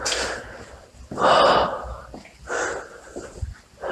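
A person's breathing close to the microphone: four short, noisy breaths about a second and a half apart.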